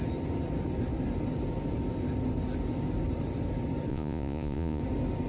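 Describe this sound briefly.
Steady cabin noise of an airliner in flight: engine and airflow noise with a faint steady whine.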